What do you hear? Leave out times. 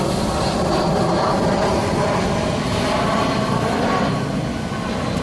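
Street traffic with an electric street tram running.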